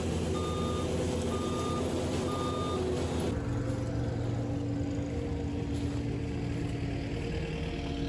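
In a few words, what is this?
skid steer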